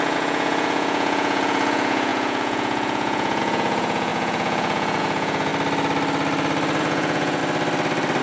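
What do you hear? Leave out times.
Matsubara CMH 114A marine piston air compressor, driven by its electric motor, running steadily on a test bed with a continuous mechanical clatter.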